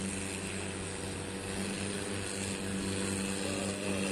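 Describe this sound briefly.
A boat engine running steadily under way, a low hum with evenly stacked tones.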